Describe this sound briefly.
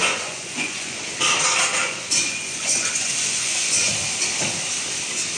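Soaked rice scooped by hand from a metal bowl of water and dropped into a pot of boiling water, with irregular wet splashes and scrapes of hands and rice against the metal bowls.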